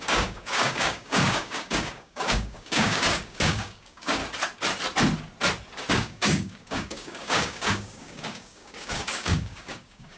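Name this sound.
knocking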